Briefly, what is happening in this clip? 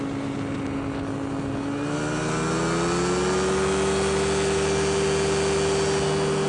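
Powered parachute's engine and propeller running steadily in flight.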